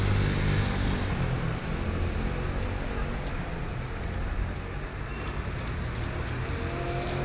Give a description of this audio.
Traffic Sound, Old small streets, Narrow channel, Binaural recordings, Zoom H6+ Soundman OKM II